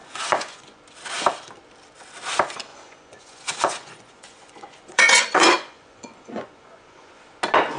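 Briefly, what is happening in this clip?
Chef's knife chopping peeled apple on a wooden cutting board.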